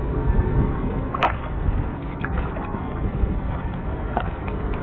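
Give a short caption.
Water sloshing and lapping right at the microphone around someone wading chest-deep, over a steady wind rumble, with a few small splashes and clicks.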